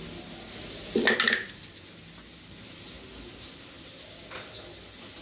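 Vegetables frying in a pan with a faint steady sizzle, broken by a clatter of steel kitchenware about one and a half seconds in and a light click later on.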